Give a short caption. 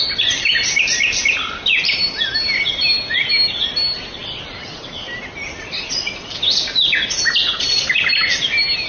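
Songbirds singing in repeated bouts of high chirps and trills, with a quiet steady outdoor hiss in the gaps between.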